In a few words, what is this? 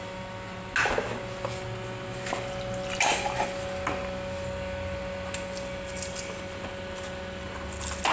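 handling noise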